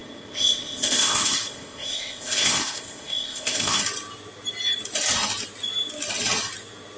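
Industrial sewing machine stitching in five short runs of about half a second to a second each, stopping briefly between runs as the fabric is repositioned. It is sewing soft crinoline onto a dress hem.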